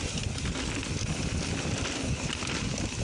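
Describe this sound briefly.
Mountain bike riding over dry leaf-covered dirt singletrack: tyres crunching through leaves and the bike rattling over bumps, with wind on the microphone.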